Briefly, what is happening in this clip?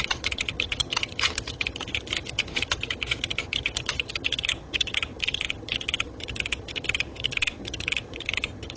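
Typing sound test on an Akko ACR Pro 68 mechanical keyboard with Akko golden yellow switches in a two-piece acrylic case.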